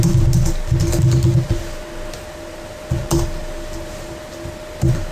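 Typing on a computer keyboard: a quick run of keystrokes for about two seconds, then two single clicks, one near the middle and one near the end, over a faint steady hum.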